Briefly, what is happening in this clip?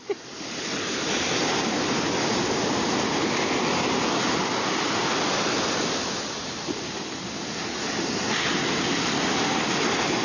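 Ocean surf breaking on a sandy beach: a steady rush of waves that swells and eases.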